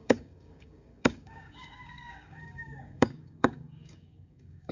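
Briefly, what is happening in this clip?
A heavy knife chops through common carp on a wooden log block: four sharp chops, with a few lighter knocks between them.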